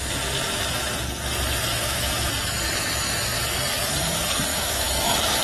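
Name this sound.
aerosol can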